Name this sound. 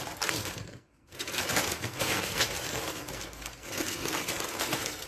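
paper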